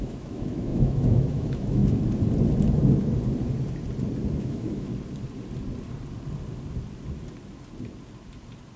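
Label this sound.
thunder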